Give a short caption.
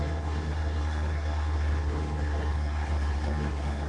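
Steady engine hum of motor vehicles in a bicycle race convoy.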